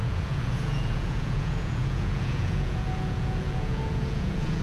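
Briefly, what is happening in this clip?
Steady rumble of city street traffic, cars and motorbikes passing, with a few faint short tones above it.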